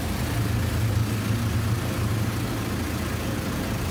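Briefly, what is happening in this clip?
Automatic car wash heard from inside the car: water and soap spraying against the windows and body over a steady low rumble of the wash machinery.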